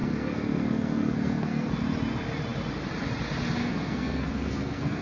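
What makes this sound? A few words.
traffic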